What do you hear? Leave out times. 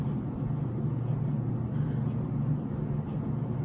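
Steady low hum of a motor-driven appliance running in the room, even throughout.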